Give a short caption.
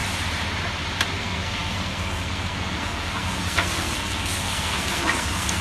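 Diesel engine of a Liebherr 954 long reach demolition excavator running steadily at a distance.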